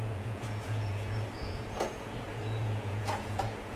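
Steady low machine hum, with a sharp click about halfway through and two short knocks near the end.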